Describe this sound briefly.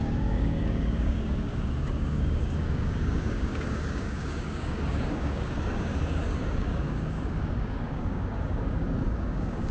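Road traffic with a steady low rumble.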